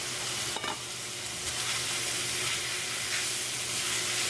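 Diced potatoes and minced pork sizzling in oil in a nonstick wok while a slotted spatula stirs and scrapes them around the pan. A single sharp knock a little under a second in, and the sizzle gets a bit louder from about two seconds on.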